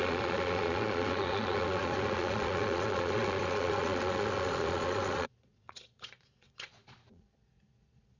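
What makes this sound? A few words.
metal lathe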